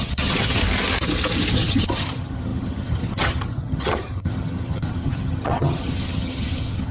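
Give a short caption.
Restocking a refrigerator: a stream of clinks, taps and knocks as bottles, jars and containers are handled and set onto the door shelves.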